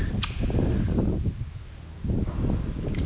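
Rubber-gloved hand rummaging in a blocked drain full of muddy water and sludge: irregular wet squelching and sloshing, with a few sharp clicks, over a steady low rumble.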